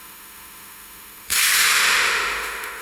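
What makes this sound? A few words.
rifle shot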